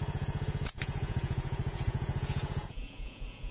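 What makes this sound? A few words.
engine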